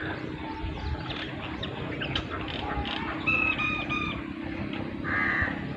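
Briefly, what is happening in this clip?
Crows cawing in short series of two or three calls.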